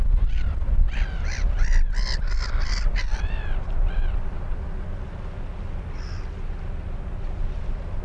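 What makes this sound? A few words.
goose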